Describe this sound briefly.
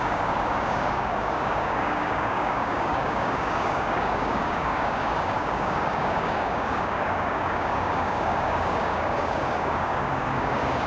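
Steady jet engine noise from a twin-engine airliner climbing away after takeoff, an even rushing sound with no change in level.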